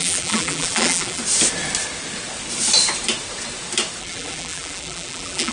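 A few scattered, sharp clicks and taps from a hand working a computer at a desk, the loudest about a second in, over quiet room tone.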